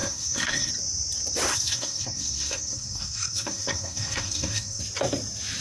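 Watermelon chunks dropped by hand from a steel plate into a plastic blender jar of milk: scattered soft taps and plops, with one sharper knock about four and a half seconds in. A steady high cricket chirring runs underneath.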